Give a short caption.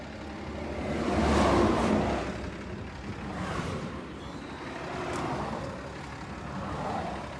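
Steady vehicle engine noise.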